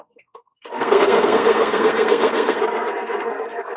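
Electric pencil sharpener running and grinding a pencil for about three seconds, starting about a second in after a few light clicks.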